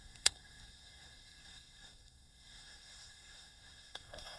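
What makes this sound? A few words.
fishing reel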